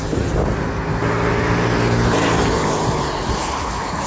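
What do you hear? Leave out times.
Road traffic heard from a moving bicycle.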